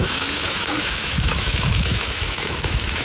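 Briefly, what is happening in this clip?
Duck pieces sizzling on a wire grill over glowing charcoal, a steady hiss, with a few sharp clicks of metal tongs against the grate as the pieces are turned.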